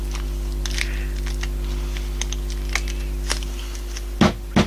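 Gloved hands handling a glass candle jar and pushing wax decorations into its whipped-wax topping: a few light clicks and taps, then two sharper knocks close together near the end, over a steady low hum.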